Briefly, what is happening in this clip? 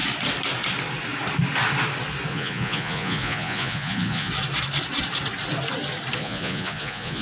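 Scraping and rubbing on a hard surface in long runs of quick strokes.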